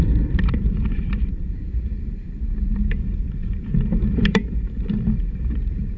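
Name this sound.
bicycle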